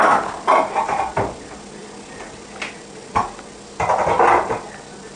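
Scattered clinks and clatters, like dishes knocking together, coming in small clusters with short ringing. One is sharp near the start and one near the end.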